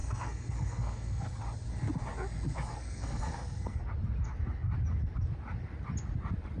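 Hoofbeats of a ridden bay dressage horse on sand arena footing: muffled thuds in a regular stride rhythm as it canters and trots. The background hiss changes about three and a half seconds in, where the clips are spliced.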